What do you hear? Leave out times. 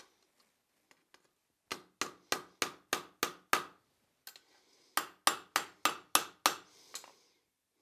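Hand hammer striking hot steel over a hardy tool on an anvil, rolling a hinge eye around a pin.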